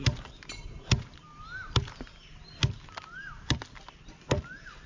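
Heavy blade chopping a pig's head, six hard, evenly paced blows a little under a second apart.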